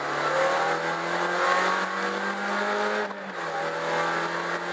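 Ford Fiesta XR2i rally car's four-cylinder engine heard from inside the cabin, accelerating hard with its note climbing steadily; about three and a half seconds in the note breaks and drops briefly, as at an upshift, then pulls on again.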